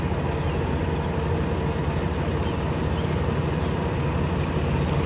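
A steady low rumble with a hiss over it, unchanging throughout, that cuts off abruptly at the very end.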